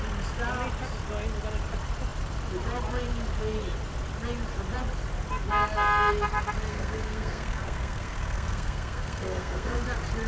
Red Way, York, UK - Farndale Show ... vintage tractor display ...
Farndale Show ... vintage tractor display ... lavalier mics clipped to baseball cap ... all sorts of everything ...